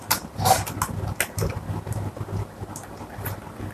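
Computer keyboard keystrokes: a handful of irregular, separate clicks over a faint steady low hum.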